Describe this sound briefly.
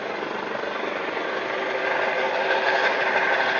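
Coast Guard MH-65 Dolphin helicopter hovering over the sea: steady turbine and rotor noise with a constant hum.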